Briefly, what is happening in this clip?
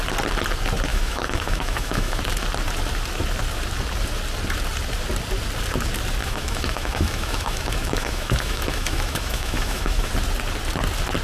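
Raindrops tapping on an umbrella overhead.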